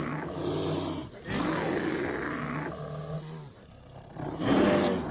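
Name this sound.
crowd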